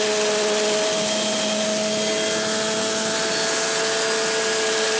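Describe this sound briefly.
Mini-500 helicopter's Rotax 582 two-stroke engine and drivetrain running steadily at 100% speed, heard close up in the engine bay, with a loud, even whine of two steady tones over a dense hiss. This is the condition in which the aluminium frame around the clutch shakes.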